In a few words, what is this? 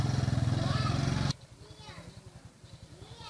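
motorcycle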